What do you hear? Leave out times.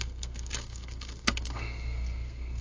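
Broken screen-glass shards scraping and clicking as a pry tool pries and scrapes them off an iPad's frame, in quick irregular ticks and scratches, over a steady low hum.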